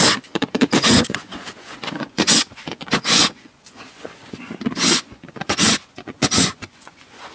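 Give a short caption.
Cordless drill/driver running in about a dozen short bursts, spinning out the Torx screws that hold a plastic underbody panel.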